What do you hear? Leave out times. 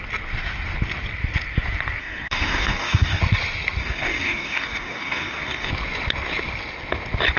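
Surf washing up the beach with wind on the microphone, and a few sharp knocks.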